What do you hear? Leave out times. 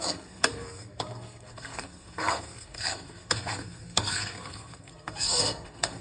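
A steel spoon stirring thick, simmering gravy in a metal kadai. It scrapes around the pan in a few longer sweeps, with sharp clinks of metal on metal between them.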